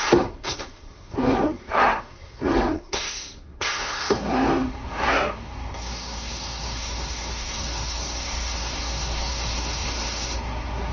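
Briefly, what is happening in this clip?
A run of about ten short hissing bursts.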